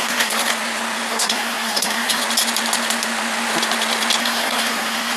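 Light, irregular clicks and taps of an engine cover and its fasteners being handled and fitted onto a riding mower's single-cylinder engine, over a steady low hum.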